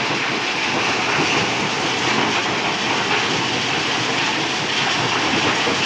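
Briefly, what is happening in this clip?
Rock-crushing sand plant running: crushers breaking stone, with conveyors and a vibrating screen, making a loud, steady, dense clatter of rock and machinery.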